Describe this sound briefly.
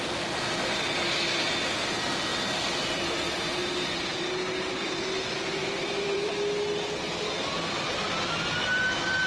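Jet airliner engines.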